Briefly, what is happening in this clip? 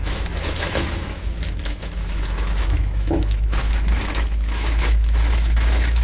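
Clear plastic polybag crinkling and crackling as hands grip, crumple and open it around a folded jacket.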